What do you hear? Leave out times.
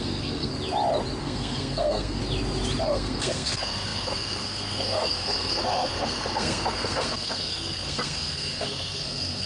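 Chickens clucking and a chick cheeping in short separate calls.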